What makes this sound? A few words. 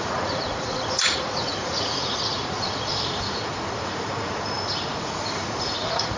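kendama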